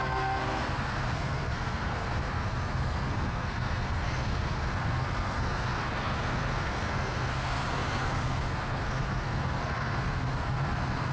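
Steady rumble of a passing double-stack intermodal freight train mixed with cars and trucks on the highway close by. A horn sounding a chord of several notes at once holds until about half a second in, then stops.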